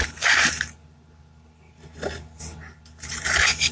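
Three short bursts of scraping and rustling handling noise, one soon after the start, one around the middle and one near the end.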